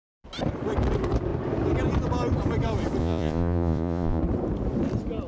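A half-second of silence, then steady wind buffeting the microphone during a storm, with faint voices under it.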